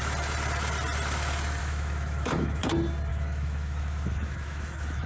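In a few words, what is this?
car engine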